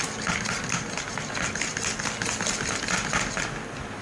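Eggs being beaten by hand with a utensil in a plastic bowl: quick clicking taps of the utensil against the bowl, about three a second, which stop near the end.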